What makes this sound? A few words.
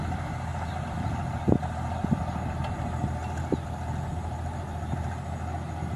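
combine harvester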